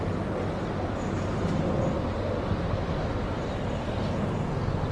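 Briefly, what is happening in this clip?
Road traffic passing close by, with heavy vehicles including a bus and a container truck.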